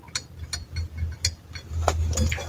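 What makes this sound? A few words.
stem bolts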